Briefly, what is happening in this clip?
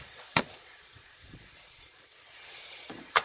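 Sharp plastic clicks and taps from handling an oil bottle cap and the engine's oil filler cap.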